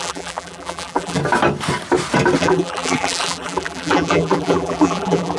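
Irregular light clinks and knocks of metal tools and car parts being handled, some with a brief metallic ring.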